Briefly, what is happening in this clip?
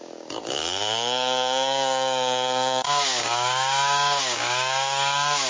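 Stihl 070 two-stroke chainsaw cutting merbau timber at full throttle.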